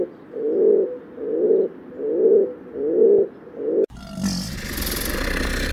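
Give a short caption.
Animal calls.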